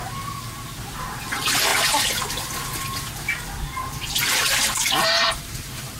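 Domestic goose on a straw nest making two short, noisy, breathy bursts, about one and a half seconds in and again around four and a half seconds in. The second burst is longer and ends on a brief low note, and faint soft calls come in between.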